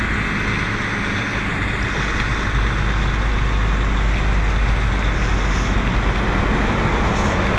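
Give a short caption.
Continuous rumble of a vehicle travelling over a rough, potholed gravel road, with heavy low wind buffeting on the microphone.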